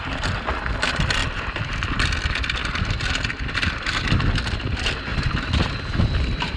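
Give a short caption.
Wind rushing over the microphone of a bicycle-mounted action camera while riding, with irregular rattling and clicking from the bicycle jolting over a rough road.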